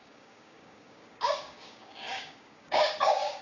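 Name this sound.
human voice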